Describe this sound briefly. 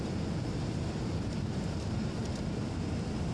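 Steady low rumble of an Airbus A380's engines and rushing airflow, heard inside the passenger cabin on the landing approach.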